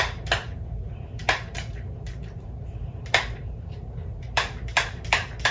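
Small pump spray bottle spritzing scalp oil onto the scalp: about ten short hissing sprays, a couple near the start and the rest in quick runs of three or four toward the end.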